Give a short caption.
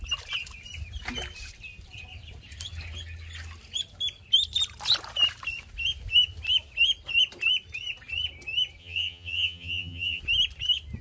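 Ducklings peeping.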